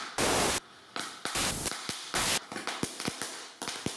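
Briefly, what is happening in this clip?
Pyrotechnics going off inside a prop box: after a quiet start with one click, a dense run of sharp cracks, pops and loud bursts with crackling between them.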